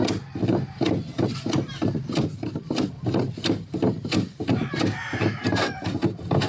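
A tool striking wood over and over, quick sharp knocks at about three to four a second, as in work on the wooden boat's hull.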